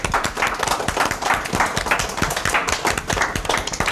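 A small group of people applauding: many quick, overlapping hand claps.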